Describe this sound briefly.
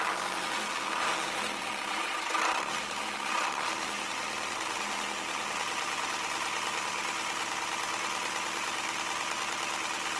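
Princess 33 Mk 1's port inboard engine started from cold at the button.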